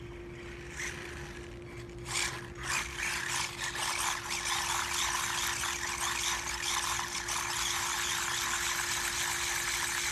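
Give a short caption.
1/18-scale HBX Ratchet electric RC sandrail buggy driving hard on asphalt.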